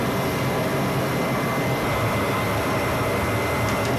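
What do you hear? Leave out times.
Steady jet engine noise from aircraft running on a flight line: an even rushing noise with a faint high whine.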